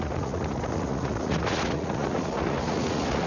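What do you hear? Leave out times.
Loud, steady rush of wind buffeting the microphone outside a moving passenger train's window, mixed with the rumble of a container freight train passing close alongside on the adjacent track.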